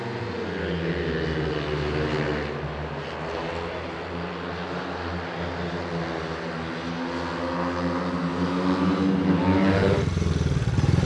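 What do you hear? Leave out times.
Speedway motorcycle engines, 500 cc single-cylinder methanol-burners, running at high revs.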